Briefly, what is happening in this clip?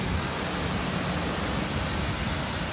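Pressure-washer jet spraying hard onto a car wheel, tyre and wet pavement, rinsing off wheel cleaner: a loud, steady hiss of spray that swells briefly several times as the jet strikes different surfaces.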